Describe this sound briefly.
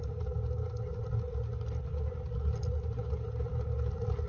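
Fire burning in a small steel wood stove with a square flue: a steady low rumble of draft with a constant hum over it and scattered crackles.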